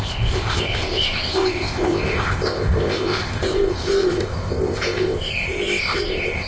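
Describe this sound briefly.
A dove cooing.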